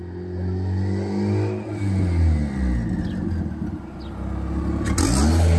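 Turbocharged LS/VTEC four-cylinder Honda Civic accelerating up the street. The engine pitch climbs for about two seconds, then drops back. Near the end it swells louder with a rush of noise as the car passes close by.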